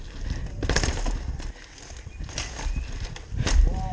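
Mountain bike rattling and knocking as it rolls down stone steps and over paving cobbles, with a steady low rumble under a series of sharp jolts; the heaviest knock comes near the end.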